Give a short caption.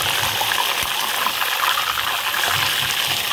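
Chicken pieces deep-frying in hot oil in a wok, a steady dense sizzle.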